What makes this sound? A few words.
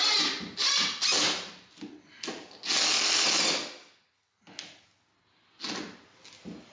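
cordless drill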